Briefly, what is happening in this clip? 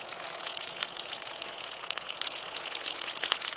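A person urinating outdoors.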